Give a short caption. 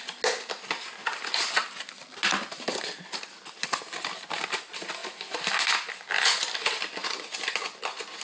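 Foil booster-pack wrappers crinkling and trading cards rustling as packs are opened and handled: an irregular string of crackles and scrapes, with a few sharper snaps.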